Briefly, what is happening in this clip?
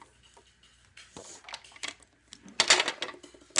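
Hard plastic wrestling action figures clacking against each other and knocking on a tabletop: a few sharp knocks.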